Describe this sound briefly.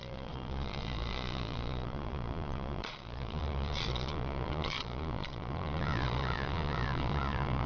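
Daisy Red Ryder BB rifle being lever-cocked and fired: a series of sharp clicks and snaps spread through the clip over a steady low rumble.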